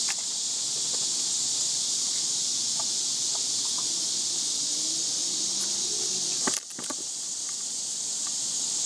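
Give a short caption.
A loud, steady, high-pitched insect chorus.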